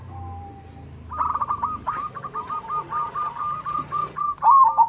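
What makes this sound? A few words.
zebra dove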